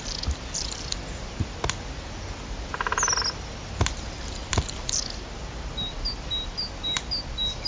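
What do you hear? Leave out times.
Outdoor birdsong: a small bird repeats a high two-note phrase in three bouts, with a couple of short falling whistles and scattered sharp clicks or taps over a low background hiss.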